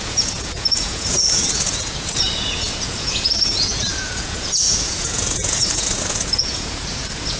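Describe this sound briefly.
Birds calling: short, high-pitched chirps and pips scattered throughout, some in quick repeated series.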